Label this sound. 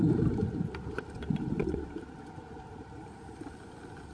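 underwater water noise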